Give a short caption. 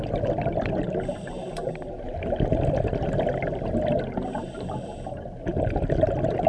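Scuba regulator breathing heard underwater.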